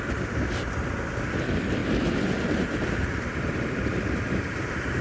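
A safari vehicle's engine running steadily, with wind rumbling on the microphone.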